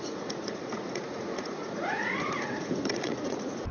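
Light clicks and rattles of small screws and metal bracket hardware being handled and fitted, with a single bird call, rising then falling, about halfway through.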